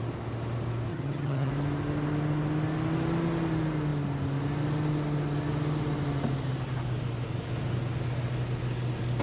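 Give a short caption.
2008 Chevy Trailblazer's 5.3-litre V8 running at low speed as the truck creeps up onto drive-on ramps.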